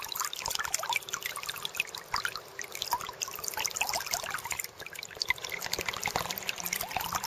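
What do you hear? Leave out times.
Water splashing and trickling close to the microphone around a kayak moving through the sea: a dense, irregular run of small splashes and drips.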